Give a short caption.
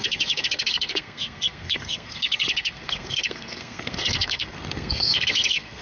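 A flock of small birds chirping and chattering, many short high calls overlapping in busy runs.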